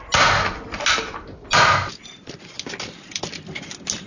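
Plastic toy dart blaster being handled: three sharp plastic clicks and rattles in the first two seconds, then a run of lighter ticks.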